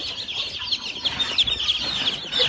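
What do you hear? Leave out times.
A crate full of baby chicks peeping: many short, high-pitched peeps overlapping without a break.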